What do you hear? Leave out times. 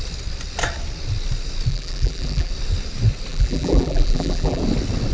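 Wind buffeting the microphone of a camera on a mountain bike riding a dirt road, over the rumble and hiss of the tyres on the dirt.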